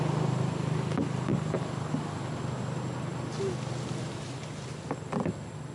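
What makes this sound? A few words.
insect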